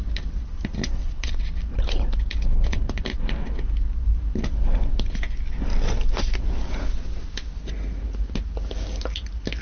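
Fingernail taps and small clicks on a plastic cosmetic tube, with crinkling and tearing of packaging, in irregular close-up handling sounds.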